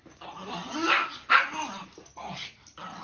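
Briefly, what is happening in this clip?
A Maltese and a Shih Tzu–poodle cross play-fighting.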